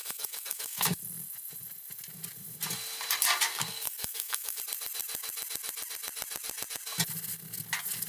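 MIG welder arc crackling in rapid, even ticks as the roll cage foot plates are welded to thin flat floor steel. A low hum comes in about half a second in and again near the end.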